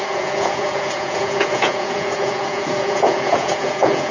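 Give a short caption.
Stiff dandy brush flicking over a horse's coat: short, irregular scratchy strokes over a faint steady hum.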